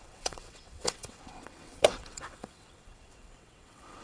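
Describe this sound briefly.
Mesh fishing keepnet being unfolded and lowered into the water: rustling of the net with a string of sharp clicks and knocks from handling it and its rings.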